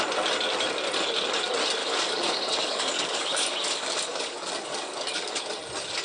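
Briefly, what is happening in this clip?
Small steel-wheeled rail trolley rolling along narrow-gauge track, its wheels rattling and clicking on the steel rails, fading steadily as it rolls away.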